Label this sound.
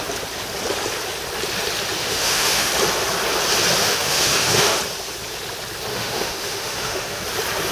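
sea waves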